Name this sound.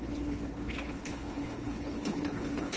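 metal parts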